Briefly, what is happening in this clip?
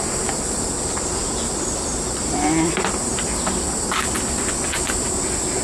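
Steady high-pitched chorus of insects chirring.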